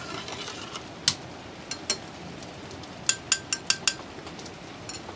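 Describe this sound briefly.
Food frying with a steady sizzle while it is stirred.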